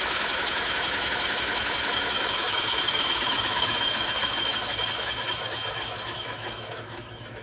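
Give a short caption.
Homemade oval compressed-air motor, two combined cylinder-valve units driving a rotor inside a steel oval ring, running with a fast, even clatter.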